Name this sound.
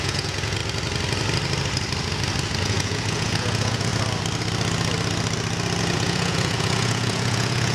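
motorcycle engine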